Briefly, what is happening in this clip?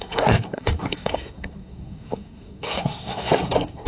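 Handling noise: the phone fumbled and set in place.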